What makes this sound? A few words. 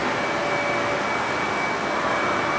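air blower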